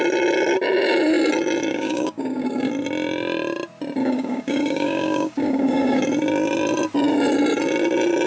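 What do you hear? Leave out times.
Howler monkey calling.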